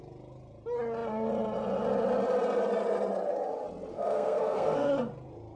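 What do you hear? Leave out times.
Elephant calf calling.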